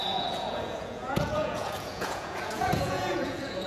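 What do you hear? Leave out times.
A volleyball bouncing on a hardwood gym floor a few times, amid players' voices echoing around the sports hall.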